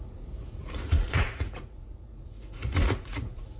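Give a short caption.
Serrated kitchen knife slicing peeled raw potatoes on a plastic cutting board.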